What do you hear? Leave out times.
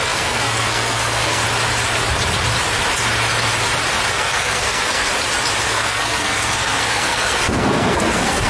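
Steady rain falling.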